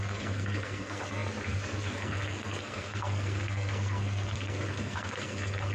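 Chicken boti skewers sizzling in hot oil in a frying pan, a steady crackle with many small pops, over a low steady hum.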